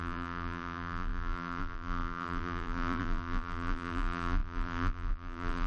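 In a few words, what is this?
snowmobile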